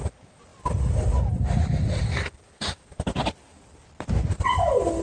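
A dog whining behind a fence: a short falling whimper about a second in, and a longer whine sliding down in pitch near the end. Loud low rumbling noise comes in bursts over it.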